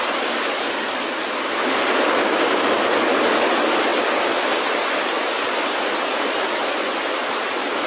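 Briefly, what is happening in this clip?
Small waves breaking and washing up a sandy beach: a steady hiss of surf that swells louder a few times as waves break.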